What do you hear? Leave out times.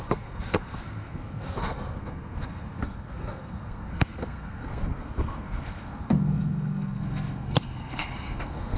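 A basketball bouncing on an outdoor hard court, with scattered sharp impacts and footsteps, over a steady low rumble.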